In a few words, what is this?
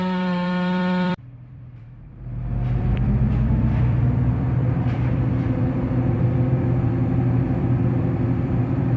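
chainsaw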